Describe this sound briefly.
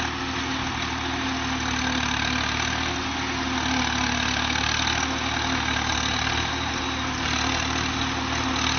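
Swaraj 855 tractor's three-cylinder diesel engine working under load as it drives a Shaktiman silage harvester chopping standing maize. It makes a continuous steady drone with a constant hum, mixed with the engine of the tractor hauling the silage trailer alongside, growing slowly louder as the rig approaches.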